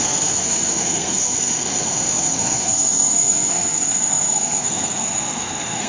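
Airbus A380 under tow with its main engines shut down, rolling slowly past with its tow tug: a steady rushing noise with a constant high whine.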